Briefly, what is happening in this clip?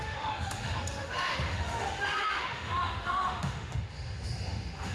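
Volleyball match in a reverberant gym: the ball bouncing on the floor and being struck, with indistinct players' and spectators' voices.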